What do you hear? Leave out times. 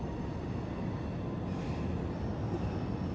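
EMD NW2 switcher's V12 diesel engine running as the locomotive approaches.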